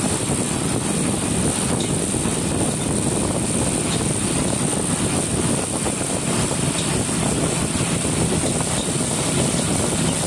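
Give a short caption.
Motorcycle running steadily at road speed, its engine mixed with wind rushing over the microphone in an even, unbroken roar.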